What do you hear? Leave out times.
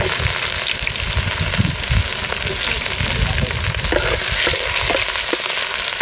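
Chopped vegetables frying and sizzling in oil in an aluminium pot over a wood fire, stirred with a wooden spoon.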